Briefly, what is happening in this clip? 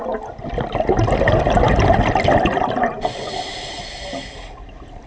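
Scuba diver breathing through a regulator underwater.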